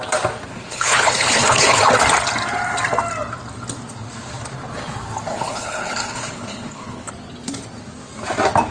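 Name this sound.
water washing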